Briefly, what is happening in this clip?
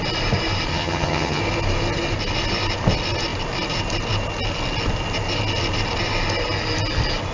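Slow-rolling vehicle running steadily, with a low hum and thin high whines that come and go and shift slightly in pitch.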